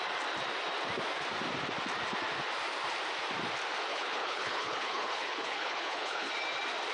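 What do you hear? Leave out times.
Steady, even wash of ocean surf on a beach, with low gusts of wind on the microphone.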